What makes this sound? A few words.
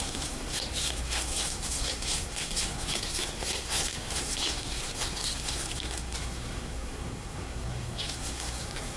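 gloved hands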